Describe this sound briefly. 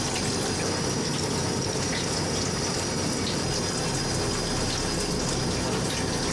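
Kitchen tap running steadily, its stream splashing into a gutted fish as it is rinsed out by hand.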